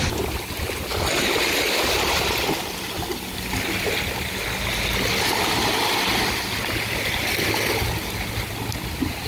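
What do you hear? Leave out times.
Wind buffeting the microphone over small waves washing at a boat ramp, swelling in several gusts.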